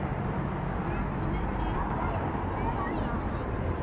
Villers-sur-Mer, France - Greenwich
Ambiant on the beach (children taping on metal ramp, and noisy motor bike passing) at Greenwich Meridian, Villers-sur-mer, Normandy, France, Zoom H6